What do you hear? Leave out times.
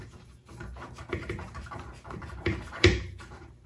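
Small parts being handled and fitted by hand: irregular clicks, taps and rustling.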